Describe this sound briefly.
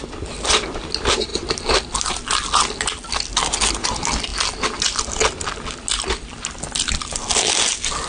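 Close-miked crunching and chewing of gim-bugak, crisp fried laver seaweed chips coated in glutinous rice, with a steady run of crackly bites.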